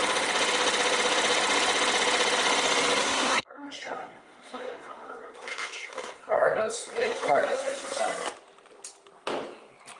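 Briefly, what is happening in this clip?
Commercial embroidery machine stitching a cap at speed.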